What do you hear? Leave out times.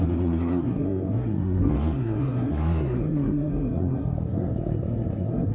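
Onboard sound of a Yamaha YFZ450 race quad's single-cylinder four-stroke engine under hard riding. The pitch rises and falls again and again as the throttle is opened and closed, with occasional knocks and clatter from the machine.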